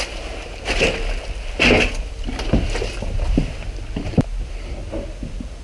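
Footsteps and shuffling over loose rubbish and debris, with scattered knocks and rustles about once a second and a sharp knock about four and a half seconds in.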